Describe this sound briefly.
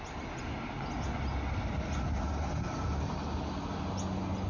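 A car driving past on the road.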